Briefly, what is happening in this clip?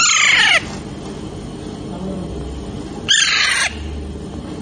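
Young Alexandrine parakeets squawking.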